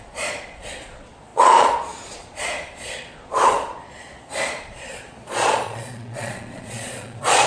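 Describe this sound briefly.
A woman's sharp, forceful breaths in a steady rhythm during repeated kettlebell snatches, timed with each rep.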